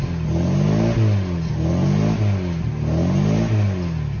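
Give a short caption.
Sunbeam Alpine four-cylinder engine cold-starting.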